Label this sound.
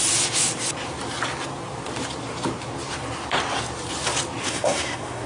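paper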